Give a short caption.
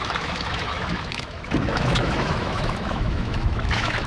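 Seawater sloshing and trickling among the shoreline rocks over a steady low rumble, with a few sharp clicks.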